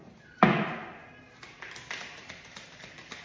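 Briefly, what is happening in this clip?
Tarot cards being shuffled and handled by hand.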